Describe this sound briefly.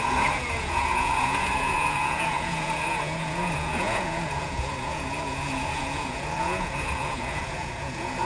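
Jet ski engine running at speed, its pitch wavering up and down as the throttle changes over the wake, under a steady rush of water and wind.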